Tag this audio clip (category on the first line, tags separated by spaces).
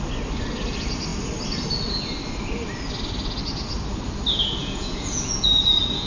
Soundscapes > Nature
artistic-intervention natural-soundscape nature sound-installation alice-holt-forest modified-soundscape soundscape raspberry-pi data-to-sound Dendrophone field-recording weather-data phenological-recording